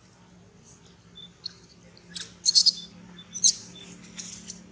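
Baby macaque giving a quick run of short, shrill crying squeals in the middle, the loudest about three seconds in: distress calls of an infant separated from its mother.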